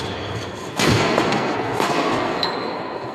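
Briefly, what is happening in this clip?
Badminton racket strikes on a shuttlecock during a doubles rally.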